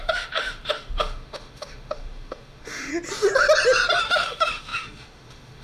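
A group of men laughing hard in fits: a run of quick, pulsing laughs that fades over the first second and a half, then a second loud bout about three seconds in that dies away.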